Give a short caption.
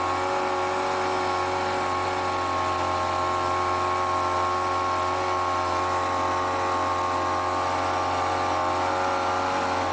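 Tempo A400 three-wheeler's two-stroke engine, heard from inside its cab, running hard in first gear up a hill. The engine note holds steady.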